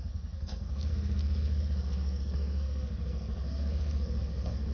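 Side-by-side utility vehicle's engine running at low revs, getting louder about a second in and holding steady as it pulls on a tow strap tied to the fallen tree.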